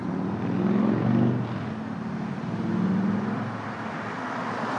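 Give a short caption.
Steady rushing noise of road traffic.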